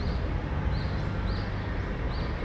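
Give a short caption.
Outdoor ambience.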